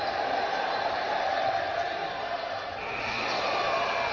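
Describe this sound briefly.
Noise of a packed gym crowd at a basketball game, with voices shouting over it and a basketball bouncing on the court.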